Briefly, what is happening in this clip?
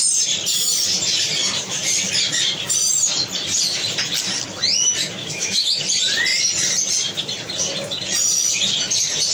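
Constant chatter of many small caged birds chirping together.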